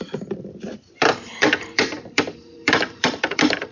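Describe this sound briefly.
Plastic parts of a toy washing machine being handled.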